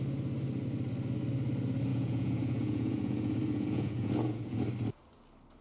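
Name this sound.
motorcycle engine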